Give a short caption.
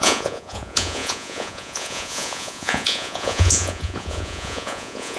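Close-up eating sounds: irregular wet chewing, lip smacks and clicks from two people eating fufu, ogbono soup and chicken by hand.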